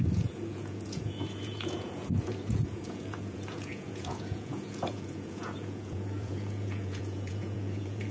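A hand kneading fish roe with gram flour in a glass bowl: soft wet squelching, with a few low thumps in the first three seconds. Later, a hand squeezing tamarind pulp in a steel bowl of water gives soft wet squishing and dripping over a steady low hum.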